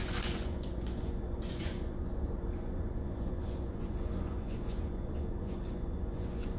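Soft, scattered rustling and brushing of Magic: The Gathering cards being slid out of a freshly opened booster pack and sorted by hand, a few short strokes spread through, over a steady low hum.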